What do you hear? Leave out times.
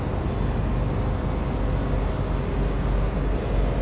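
Steady low rumble of vehicle engines and traffic around a truck stop.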